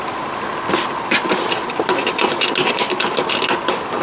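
Light, irregular clicking and tapping of small metal paper brads and cardstock being handled by hand, starting about a second in and running in quick uneven ticks.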